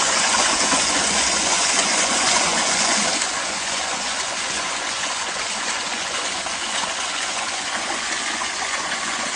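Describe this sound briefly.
Jet fountain's water splashing back into a shallow concrete basin and spilling over the basin's edge: a steady rush and splash.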